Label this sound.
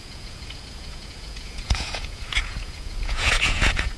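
knocks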